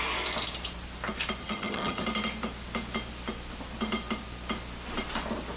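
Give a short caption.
Irregular light metallic clicks and clinks of tools and parts as a crank arm is fitted back onto a Bafang BBS02 mid-drive motor's spindle.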